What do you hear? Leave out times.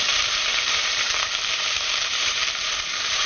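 Corn kernels sizzling in a hot pot of bacon fat and butter just after being poured in: a loud, steady frying hiss.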